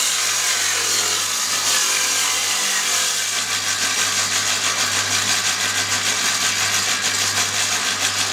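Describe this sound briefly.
Table saw running and ripping a wooden board lengthwise: the blade cutting through the wood over a steady motor hum.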